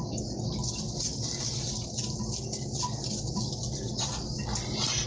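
Muscovy duck preening its wet plumage with its bill: a steady rustling and crackling of feathers with many small ticks, and a few sharper clicks near the end.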